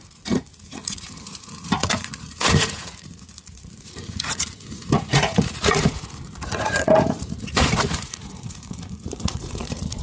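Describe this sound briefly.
Birch bark tinder and dry leaves catching fire in a fire pit, crackling with dense, irregular snaps and pops.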